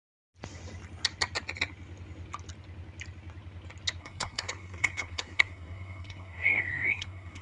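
Fingers tapping and scraping on a cardboard box, in short bursts of sharp clicks, over a low steady hum. Near the end a bird gives one short wavering whistled call, the loudest sound.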